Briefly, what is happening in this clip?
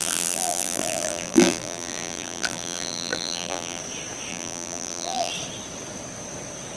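Forest insects keeping up a steady high whine.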